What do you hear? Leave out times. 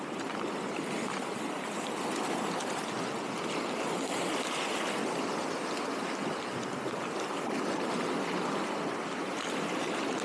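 Small lake waves lapping at the shore, a steady wash of water, with a few isolated sharp clicks.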